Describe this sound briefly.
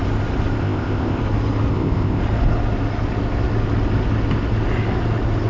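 Mercedes-Benz E300's 3.0-litre gasoline V6 idling steadily, heard with the hood open.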